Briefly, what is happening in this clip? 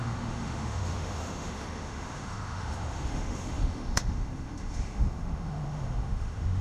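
A vehicle's engine hums low and steady.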